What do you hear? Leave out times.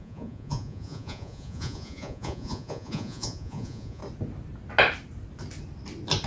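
Olivetti Lettera 22 typewriter's carriage and platen parts being handled, giving scattered small metallic clicks and knocks.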